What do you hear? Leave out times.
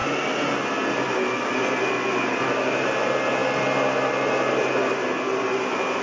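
Electrolux Silverado (model 1505) canister vacuum cleaner running steadily, a continuous rushing hiss with a wavering high whine, as its nozzle is pushed back and forth over carpet.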